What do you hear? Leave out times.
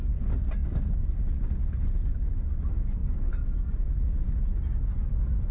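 A 4x4 driving on a rough unpaved track.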